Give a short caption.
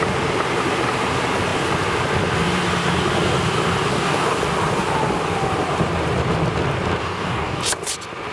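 Car-cabin road noise while driving on a wet, slushy highway: steady tyre hiss under an engine drone.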